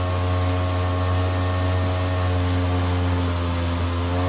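Boat motor running at a steady speed under way, a constant low drone with a haze of water and wind noise over it.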